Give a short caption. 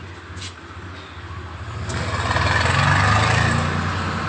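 A road vehicle passing.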